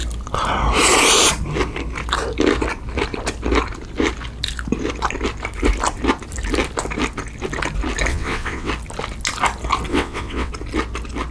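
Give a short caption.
Close-miked mukbang eating sounds: steady chewing and crunching of stew, rice and kimchi.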